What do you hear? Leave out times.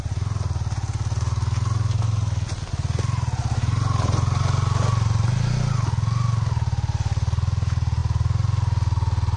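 Yamaha motorcycle's single-cylinder engine running at low revs as the bike is ridden slowly over a rough dirt trail, steady throughout.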